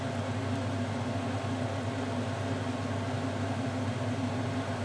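A steady mechanical hum with a constant hiss.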